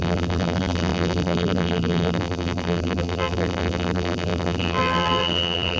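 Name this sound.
vehicle horn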